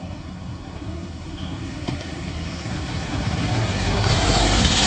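A motor running with a steady hum, growing gradually louder over the last two seconds or so.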